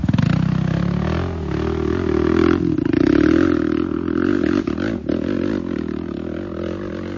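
Quad ATV engine revving hard under load as it climbs a steep dirt hill, the pitch rising and falling with the throttle, and growing fainter over the last few seconds as the quad pulls away up the slope.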